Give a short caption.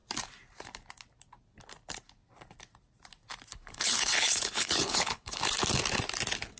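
Foil wrapper of a Magic.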